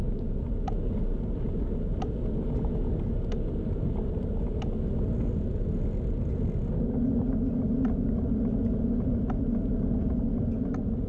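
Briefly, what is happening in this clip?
Wind and tyre rumble from a moving bicycle on a paved path, picked up by a camera mounted on the bike: a loud, steady low rumble.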